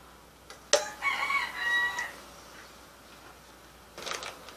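A rooster crowing once, starting about half a second in and lasting about a second and a half. Near the end come a few light knocks.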